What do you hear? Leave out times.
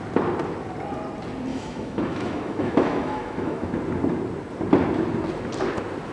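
Hall ambience with faint background voices and scattered short knocks and thuds.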